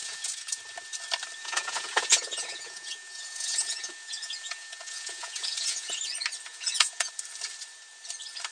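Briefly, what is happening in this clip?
Vinyl flooring planks being handled and fitted on the floor: irregular sharp clicks, knocks, scraping and squeaks.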